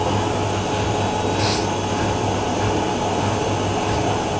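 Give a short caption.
Miele W5748 front-loading washing machine spinning steadily at 1200 rpm in its final spin, a continuous hum and whir, with the Whirlpool AWM 1400 beside it getting ready for its next spin burst.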